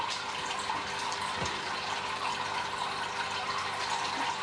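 Steady rushing noise like running water, with a faint low hum under it, cutting off suddenly near the end.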